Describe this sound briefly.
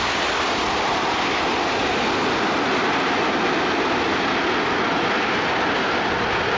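Airbus A320's IAE V2500 turbofans heard through a landing: a faint falling whine over wind rumble on the final approach.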